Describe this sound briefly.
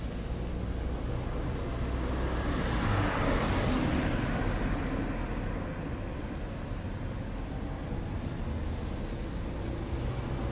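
Road traffic: a steady low rumble, with two vehicles passing.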